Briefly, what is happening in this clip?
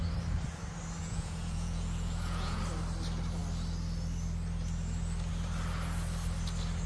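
Radio-controlled race cars running laps, their high-pitched whines rising and falling as they pass, over a steady low hum, with a few short clicks.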